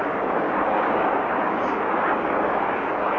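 Steady jet noise from Aermacchi MB-339 jet trainers and their Rolls-Royce Viper turbojet engines.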